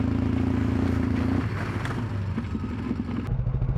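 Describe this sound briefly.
Large trail motorcycle engine running under load on a rough dirt track.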